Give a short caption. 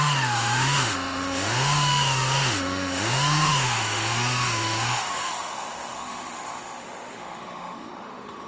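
A tractor's engine runs steadily with the backhoe. After a cut a quieter stretch follows.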